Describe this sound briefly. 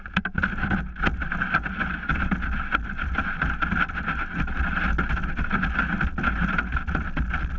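Sled sliding over snow, heard from a camera mounted on the sled: a loud, steady scraping hiss with scattered knocks as it bumps over the snow.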